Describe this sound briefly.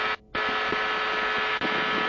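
FlightStar ultralight's engine at takeoff power: a steady drone with several steady tones.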